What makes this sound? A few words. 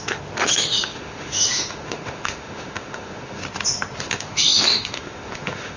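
bird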